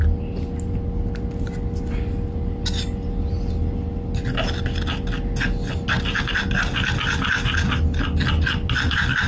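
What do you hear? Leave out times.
Metal spoon scraping and stirring against the inside of a marble mortar, mixing powder and liquid into a paste.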